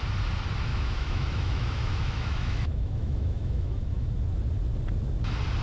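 Cockpit sound of a Pipistrel Alpha Trainer in level flight: its Rotax 912 four-cylinder engine and propeller running with a steady low drone. A hiss over the drone cuts out about two and a half seconds in and comes back about two and a half seconds later.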